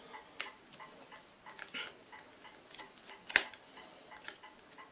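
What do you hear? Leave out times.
Scattered sharp clicks and light knocks of small screws and a screwdriver at work on a mechanical calculator's end plate, a few much louder than the rest, over a faint regular ticking.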